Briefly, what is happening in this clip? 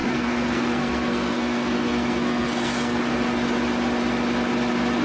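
Steady machine hum, like a running fan, with a constant low tone.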